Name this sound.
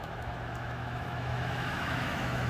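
background rumble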